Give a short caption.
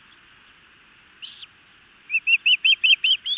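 Ospreys calling at the nest during a feeding.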